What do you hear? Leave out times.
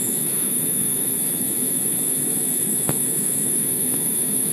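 Steady background noise: a high-pitched hiss over a low hum, unchanging throughout.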